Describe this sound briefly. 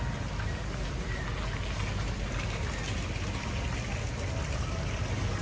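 Street traffic on rain-wet roads: cars and motorcycles running with a low engine rumble under a steady hiss of tyres on wet asphalt.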